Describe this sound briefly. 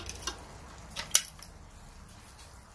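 A dozen or so light, irregular metallic clicks and taps as a steel bowl gouge is seated and clamped in a Tormek sharpening jig, its locking knob being turned by hand, over a faint low hum.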